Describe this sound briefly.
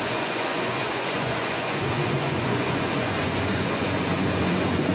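Rotary veneer peeling line running: the veneer lathe, its motors and the roller conveyors make a steady, loud mechanical noise with a low hum underneath.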